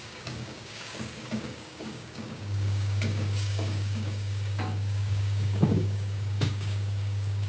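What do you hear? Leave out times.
Bean sprouts and tofu stir-frying in a pan: a steady sizzle with the scrapes and clicks of a spatula stirring.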